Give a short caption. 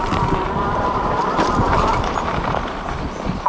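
Electric cargo bike rolling over a dirt and gravel surface: tyres crunching and the bike knocking and rattling irregularly over bumps, with a faint steady whine from its motor.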